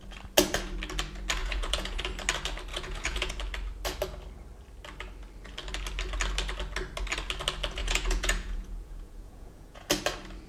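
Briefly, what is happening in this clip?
Typing on a computer keyboard.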